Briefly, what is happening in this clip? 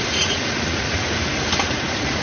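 Jaggery water bubbling and sizzling in a hot pan with roasted coconut pieces, a steady hiss.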